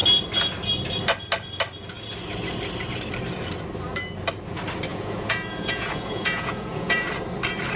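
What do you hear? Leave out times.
A steel masher and flat spatula clanking and scraping on a large flat iron griddle as pav bhaji is mashed and pushed into a heap, with frying sizzle underneath.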